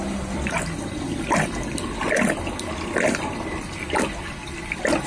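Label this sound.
sink drain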